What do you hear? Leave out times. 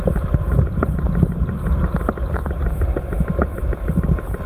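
Muffled sound picked up by a camera held under shallow lake water: a dense low rumble with many small scattered clicks and ticks.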